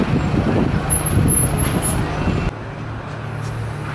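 Street traffic noise with a heavy vehicle such as a truck or bus passing. About two-thirds of the way in it cuts suddenly to a quieter street ambience with a low steady hum.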